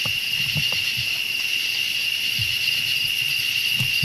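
A night insect chorus of crickets: a steady, high-pitched trill that holds through the whole stretch, with a few faint low thumps beneath it.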